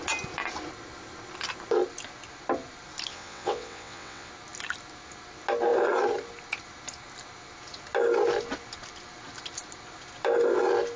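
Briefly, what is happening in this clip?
Oxtail broth ladled with a wooden ladle from a wide pan into a small pot: three pours of liquid, with light knocks of the ladle against the cookware between them.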